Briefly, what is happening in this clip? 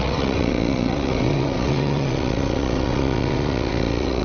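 BMW G310GS motorcycle's single-cylinder engine running under way, its engine note changing pitch a few times as the bike rides on.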